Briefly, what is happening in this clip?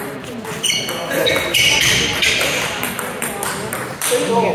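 Table tennis balls bouncing, with many short sharp clicks on the table, bats and floor, among voices in the hall.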